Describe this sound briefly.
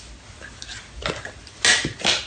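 Large cardboard floor-puzzle pieces being slid, shuffled and set down on a wooden floor.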